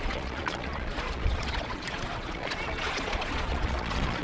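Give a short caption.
Wind buffeting the microphone over small waves lapping and splashing at the shore of a lake.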